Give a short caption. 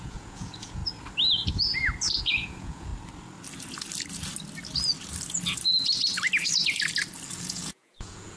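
Small birds chirping and calling on and off, in short high phrases.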